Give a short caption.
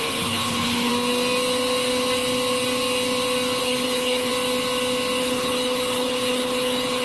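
Motorized German equatorial telescope mount slewing.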